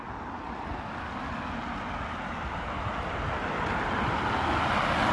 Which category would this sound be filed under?
Soundscapes > Urban